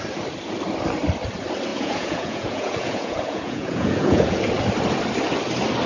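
Sea waves washing and breaking against a rocky shore, with wind buffeting the microphone; the surf swells louder about halfway through.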